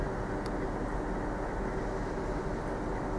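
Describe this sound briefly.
Passenger train pulling out of the station, its coaches rolling away on the rails, over a steady low rumble and hum that holds level throughout.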